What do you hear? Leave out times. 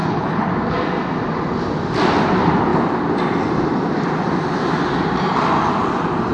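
Ice hockey game ambience: a steady rush of noise.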